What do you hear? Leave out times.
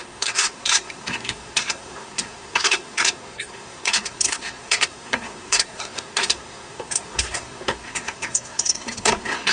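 Dishes, glasses and cutlery clinking and knocking as a dishwasher is unloaded and things are stacked into cabinets.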